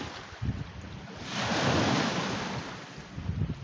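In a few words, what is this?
waves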